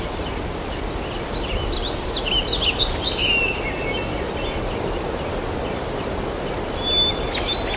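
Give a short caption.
Small birds chirping in scattered runs of short high calls over a faint, steady background hiss.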